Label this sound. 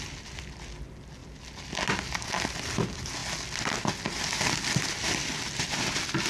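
bubble wrap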